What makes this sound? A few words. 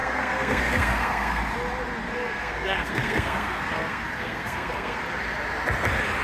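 car traffic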